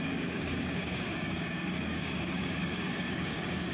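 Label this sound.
turboprop aircraft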